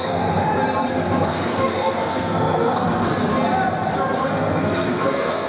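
Crowd chatter filling a large gym, with a basketball bouncing on the hardwood court and scattered short clicks and squeaks of play; a brief high squeak comes right at the start.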